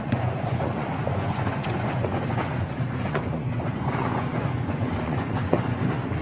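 Distant fireworks: a steady, dense rumble of far-off explosions with scattered pops and crackles on top, one sharper crack about half a second in.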